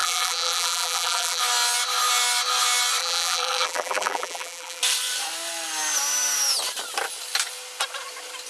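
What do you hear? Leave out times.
A sanding drum set into the bench running with a steady whine while a wooden chair leg is sanded against it. After a few cuts, an electric drill in a wooden drill-press stand spins up, winds down and bores holes in wood, its whine stepping down and back up several times.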